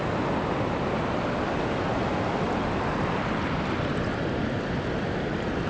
Praia Magoito, Sintra, Portugal, waves on rocks
waves breaking on the rocks, Praia do Magoito, Ericeira, Sintra, water